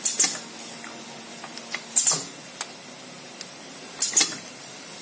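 Rotary bottle filling, plugging and capping machine cycling, with a sharp burst of hiss about every two seconds and light clicks in between as the turntable indexes and the nozzle rises and lowers. A low steady hum stops about halfway through.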